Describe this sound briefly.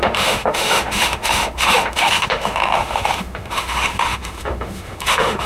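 Cheap plastic security camera worked in the hands.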